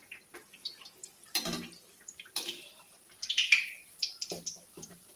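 A pua deep-frying in hot oil in a kadhai: faint sizzling and crackling, with the skimmer stirring the oil. The sizzle swells briefly a little past halfway as the fritter is turned over.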